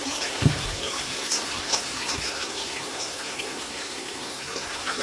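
Tap water running steadily into a bathtub, with light splashing and a single thump just under half a second in.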